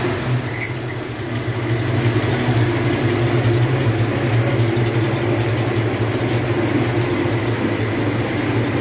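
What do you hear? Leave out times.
GMC CCKW truck's straight-six petrol engine running.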